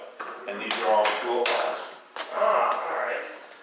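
Brief indistinct voices, with a few sharp clicks or knocks in between.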